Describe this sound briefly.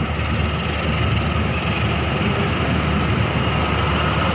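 Commuter train coaches rolling out past the platform, their steel wheels running on the rails with a faint squeal.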